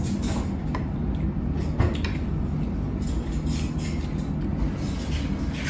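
Spoons scraping and clinking against china plates and a metal serving bowl as people eat and serve themselves, a scattering of light clinks over a steady low hum.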